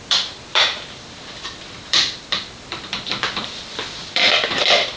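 Sharp clicks and taps of plastic pH/ORP meter probes and a handheld meter being handled over a plastic container of water: a few separate clicks, then a quick run of small ticks and a louder clatter near the end.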